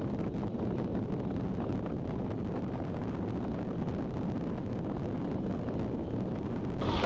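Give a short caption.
Ice yacht sailing fast on black ice: a steady rushing rumble of the steel runners on the ice and wind on the microphone.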